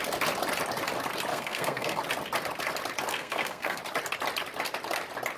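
Audience applauding, a dense patter of many hands clapping that thins out toward the end.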